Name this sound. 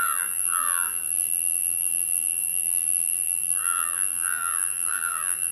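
crow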